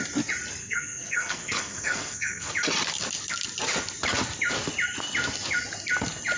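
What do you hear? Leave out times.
Footsteps crossing a footbridge of bundled bamboo poles and dry leaf litter.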